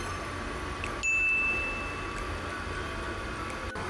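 A single high, bell-like tone that starts suddenly about a second in and fades over about a second, over a steady low hum.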